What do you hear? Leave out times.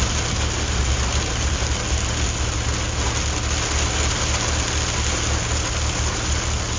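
Steady rain falling on a car windshield, heard from inside the car, over a steady low rumble.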